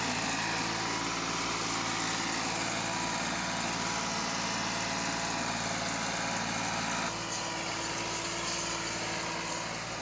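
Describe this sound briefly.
Massey Ferguson 260 tractor's three-cylinder diesel engine running steadily under heavy load as it pulls a fully loaded trolley through soft soil.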